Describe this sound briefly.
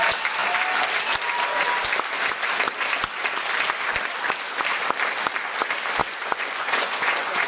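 Audience applauding.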